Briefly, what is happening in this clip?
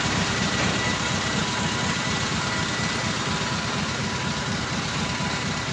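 Heavy truck diesel engine idling with a steady, fast-pulsing low rumble and a faint steady whine, slowly growing a little quieter.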